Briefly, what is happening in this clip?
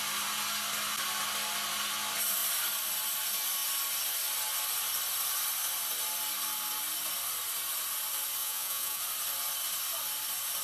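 Benso horizontal bandsaw mill sawing through a pine log: a steady rasping hiss of the blade in the wood over the machine's running hum.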